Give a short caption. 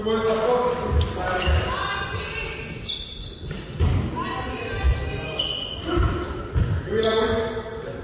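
Volleyball players shouting and calling to each other, with the sharp thuds of the ball being hit and bounced on the wooden court, all echoing in a large gymnasium.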